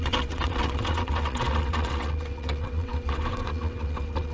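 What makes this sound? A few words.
blueberries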